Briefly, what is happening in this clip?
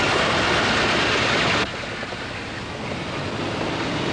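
Tracked snow vehicle running, its engine and tracks heard loud and close.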